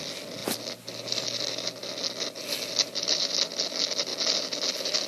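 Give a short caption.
Wind and rain noise from a city webcam's live stream, played back through a tablet's small speaker.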